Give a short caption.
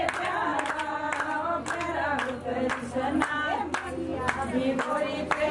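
A group of voices singing a Himachali Pahari Krishna bhajan, with rapid hand-clapping keeping time with the beat.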